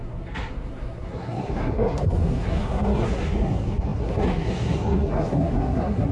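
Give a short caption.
Moving escalator: a steady low rumble with irregular clatter and knocks.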